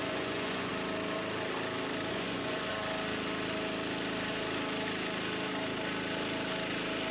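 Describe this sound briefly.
Gasoline-engine inflator fan running steadily at high speed, blowing cold air into a hot air balloon envelope during cold inflation.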